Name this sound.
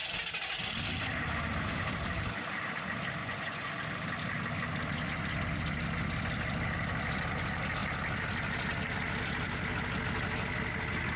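diesel engine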